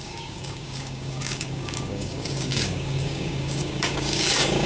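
Fabric rustling and scraping as hands work a foam dummy plate into the pocket of a tactical vest, with several short scrapes and a sharper one near the end. Underneath, a low steady hum grows gradually louder.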